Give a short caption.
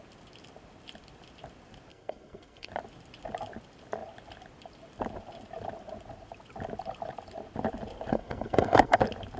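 Muffled underwater noise heard through a camera mounted on a speargun.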